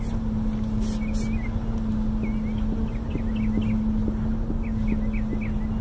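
A package of honey bees humming steadily, with two short hissing squirts of a trigger spray bottle about half a second in as sugar water is misted onto them. A bird chirps in quick series in the background.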